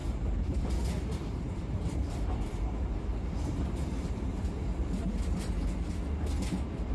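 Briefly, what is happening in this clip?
Passenger train coach running on the rails, heard from inside the carriage.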